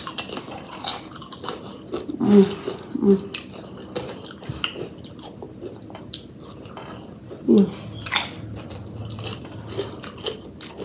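Tortilla chips with salsa being bitten and chewed close to the microphone: a run of short, sharp crunches with wetter chewing between them.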